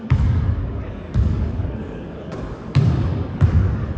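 A basketball being dribbled on a painted wooden gym floor: about six bounces at an uneven pace, each a low thud that echoes through the hall.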